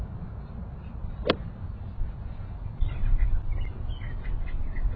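A single sharp click of a golf club striking the ball from some distance, then birds chirping in quick short calls, over a low wind rumble.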